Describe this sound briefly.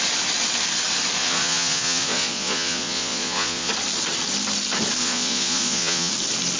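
Ramly burger patties and eggs sizzling in oil on a flat-top griddle, a loud steady frying hiss with occasional sharp clicks.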